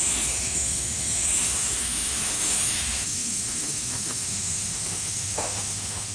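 Aerosol can spraying through its straw nozzle in one continuous hiss, loudest at first while aimed into the gap between the tire bead and the rim, then softer as a line is sprayed along the gravel. The flammable spray is being laid down to seat the tire bead by igniting it.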